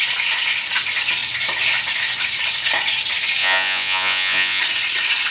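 Battered fish frying in hot oil, a steady sizzle with a few sharp crackles and pops scattered through it.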